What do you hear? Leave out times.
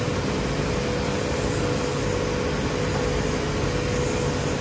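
Belt sanders running steadily, a hum over an even hiss, as Akita cedar bentwood pieces are sanded against the belt.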